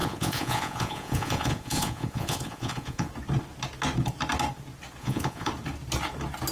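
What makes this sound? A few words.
wire handling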